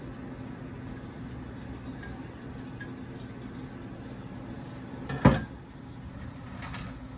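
A single sharp knock against a stainless steel pan as chopped cilantro is scraped in from a cutting board, with a fainter knock a second and a half later, over a steady low hum.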